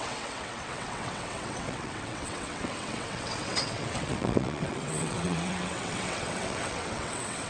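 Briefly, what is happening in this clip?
Wind buffeting the microphone over open water.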